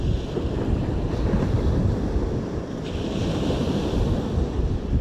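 Wind buffeting the microphone over the wash of surf on the beach, with a brief brighter hiss rising about two and a half seconds in.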